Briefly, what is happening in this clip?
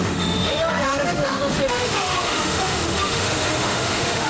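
Many passengers talking at once inside a bus, over the bus's running engine.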